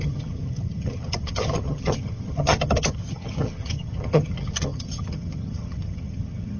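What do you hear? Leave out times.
Scattered plastic clicks and rattles as a Chevy C2's dashboard fan and demister control unit and its connectors are handled.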